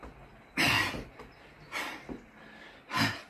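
A man breathing hard from the exertion of Navy Seal burpees, with a sharp, forceful exhale about once a second; the strongest comes about half a second in.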